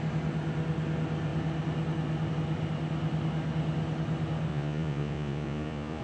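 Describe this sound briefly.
A 500 kVA diesel generator set running steadily, a loud even engine sound at a constant pitch.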